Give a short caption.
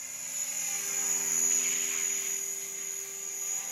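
Align T-Rex 500 electric radio-controlled helicopter in flight: a steady whine from its motor and rotor blades that swells and fades as it passes back and forth, loudest on a few close passes.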